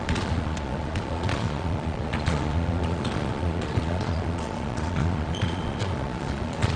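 Basketballs bouncing on a hardwood gym floor: scattered, irregular thuds over the steady rumble of a large sports hall.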